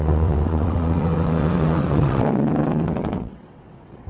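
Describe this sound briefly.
Heavy diesel truck engine running steadily.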